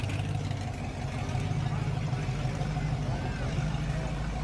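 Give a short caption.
Low, steady engine rumble of classic cars driving past at walking pace.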